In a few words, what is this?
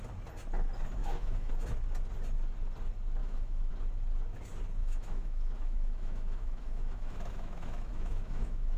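truck engine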